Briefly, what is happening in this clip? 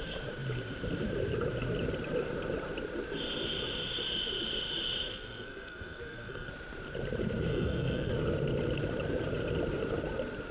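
Scuba diver breathing underwater through a regulator.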